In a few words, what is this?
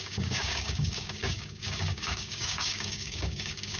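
plastic wrapping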